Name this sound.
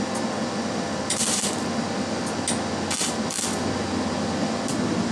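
welder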